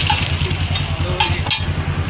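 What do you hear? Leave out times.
Egg frying in oil on a flat iron tawa: steady sizzling, with the steel spatula clicking and scraping on the griddle several times as the egg is spread over the paratha.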